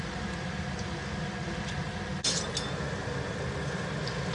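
Dal-batter fritters frying in hot oil in a kadai: a steady sizzle over a low, even rumble, with a metal spoon clinking once against the pan about halfway through.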